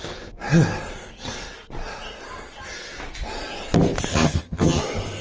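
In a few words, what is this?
breathing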